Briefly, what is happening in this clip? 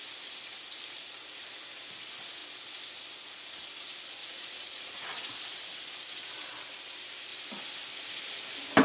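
Chicken frying in hot Crisco shortening in a cast iron skillet: a steady sizzle throughout.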